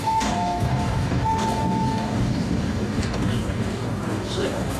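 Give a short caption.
MTR East Rail line train doors opening.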